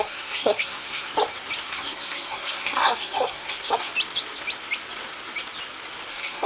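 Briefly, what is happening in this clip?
Chicks peeping: a constant stream of short, high-pitched peeps, with a hen clucking low now and then.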